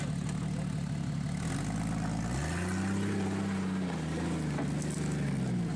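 Jeep Cherokee engine running at low revs as it crawls a rocky hill, revving up about one and a half to two and a half seconds in, easing off, then revving up again briefly near the end.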